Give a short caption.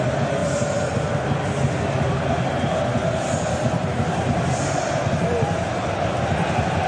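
Football stadium crowd: a steady din of many voices from the stands, with no single sound standing out.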